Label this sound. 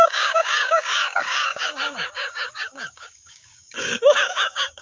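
laughter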